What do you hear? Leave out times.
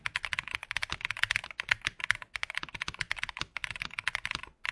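Fast, continuous typing on an FNK Origin 65A keyboard with Eclair Orange linear switches, plate foam and a tape mod. There are brief pauses a few times.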